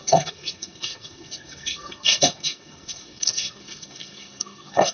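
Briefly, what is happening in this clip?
Scattered knocks and clicks of hands-on kitchen work, unevenly spaced with a few louder knocks: an aluminium pot lid being set on, bok choy handled in a stainless steel bowl, and a cleaver tapping on a wooden chopping board.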